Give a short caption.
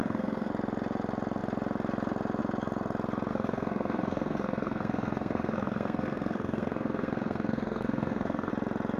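Small air-cooled engine of a walk-behind rotary tiller running steadily under load as its tines cut through the soil between sugar beet rows, held at low throttle so the blades turn slowly and do not throw soil over the seedlings.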